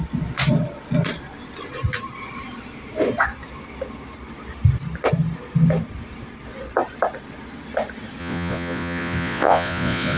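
A thin blade slitting and scraping the plastic shrink-wrap on a smartphone box: scattered sharp clicks, scratches and crinkles of the film, with a short louder rasp near the end.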